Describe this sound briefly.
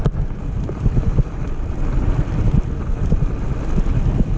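Wind buffeting the microphone of a handlebar-mounted action camera while a mountain bike rolls over loose gravel and dirt: a steady rushing noise with a few sharp clicks and rattles from the bike.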